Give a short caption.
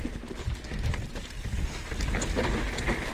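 Orange P7 steel hardtail mountain bike ridden fast down a rough dirt trail: a continuous heavy rumble of tyres over dirt and roots, broken by frequent sharp clicks and rattles from the bike over bumps.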